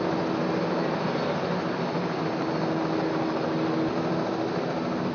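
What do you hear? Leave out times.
Helicopter running nearby.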